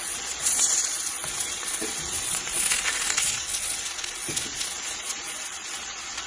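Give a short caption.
Steak and black pudding sizzling steadily in oil in a cast iron skillet, with a few brief louder moments as tongs move the steak in the pan.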